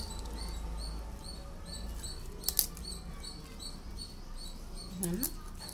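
Scissors cutting into a large fish, with one sharp snip about three seconds in and another near the end. Behind it, a steady series of high chirps repeats about three times a second.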